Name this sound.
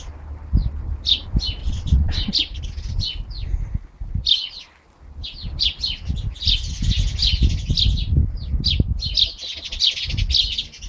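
songbird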